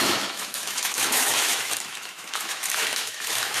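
Plastic packaging bag crinkling and rustling in several bursts as it is pulled open and a prebaked pizza crust is slid out of it.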